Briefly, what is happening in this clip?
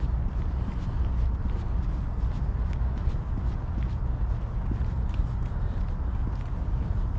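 Running footsteps on a paved path in a steady rhythm of footfalls, over a steady low rumble of wind on the microphone.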